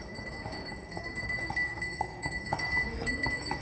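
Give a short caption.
Horse's hooves clip-clopping on stone paving, a run of irregular sharp knocks over street noise, with a faint steady high-pitched tone.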